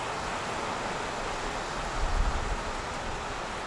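Steady outdoor background hiss, with a brief low rumble about two seconds in.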